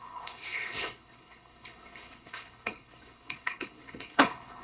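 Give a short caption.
Spoon and chopsticks clinking and scraping against bowls and the serving tray.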